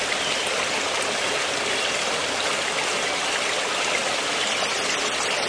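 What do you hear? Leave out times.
A river running.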